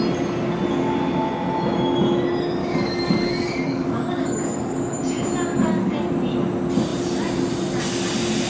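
JR 185 series electric train moving slowly through the station, its steel wheels squealing on the rails over a steady hum. A louder hiss comes in about seven and a half seconds in.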